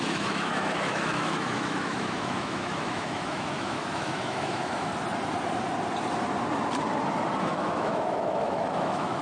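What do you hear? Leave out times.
Steady background of road traffic, swelling and fading a few times as vehicles pass.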